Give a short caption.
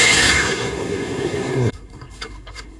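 Electric power drill running and boring into a wall, in repeated surges of load.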